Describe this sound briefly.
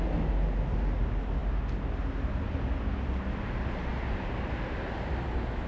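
Street ambience: car traffic with a steady low rumble.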